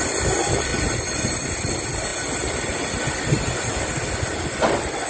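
Thalys high-speed train rolling slowly along curved track as it approaches, a steady rail rumble with one brief knock about five seconds in.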